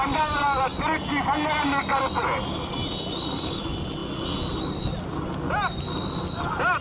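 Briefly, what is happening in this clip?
A man's voice calling out in quick shouts that swing sharply up and down in pitch, typical of live race commentary, over a steady low drone of motorcycle engines.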